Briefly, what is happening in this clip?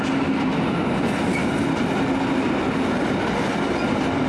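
An electric freight train approaches and its container wagons roll past close by, with rumble and wheel clatter.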